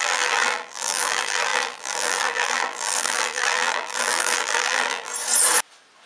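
Hand tool scraping along a steel sword blade in steady back-and-forth strokes, about one every two-thirds of a second, cutting the blade's fuller. The strokes stop abruptly about five and a half seconds in, leaving only faint room sound.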